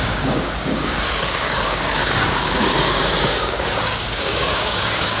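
WRAPIDO nano hand pallet stretch film pulling off the roll in its hand dispenser as it is wound around a pallet: a crackly plastic hiss that swells twice, about three and five seconds in.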